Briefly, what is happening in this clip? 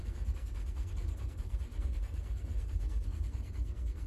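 Fingers vigorously scrubbing a thickly lathered scalp during a seated salon shampoo: a continuous wet, crackling rub of shampoo foam and hair, unbroken throughout, over a steady low rumble.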